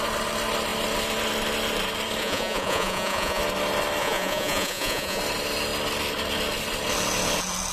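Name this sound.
wood lathe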